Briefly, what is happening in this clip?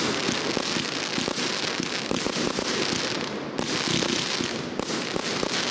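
Aerial fireworks.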